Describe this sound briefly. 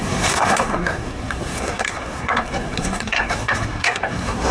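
Hammer tapping on a screwdriver wedged between a 2009 Toyota Corolla's inner CV joint and the transmission, prying the CV axle free of the transmission. Sharp metal knocks at an uneven pace.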